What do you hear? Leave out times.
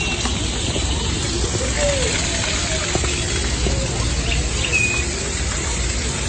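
Outdoor zoo ambience: a steady low background noise with a few faint, brief bird chirps and calls over it.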